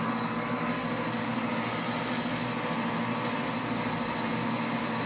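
Metal lathe running, its spindle turning a mild steel workpiece as the tool finishes a cut. A steady mechanical hum with several constant tones under an even hiss.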